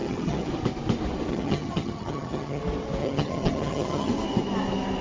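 Nankai electric commuter train running past close by, its wheels clattering over rail joints in a quick irregular series of clicks, with a motor whine rising in pitch through the second half.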